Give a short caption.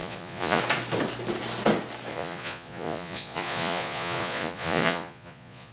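Cardboard boxes and packaging of Nerf Rival blasters being handled and opened: many short knocks and scrapes of cardboard and plastic.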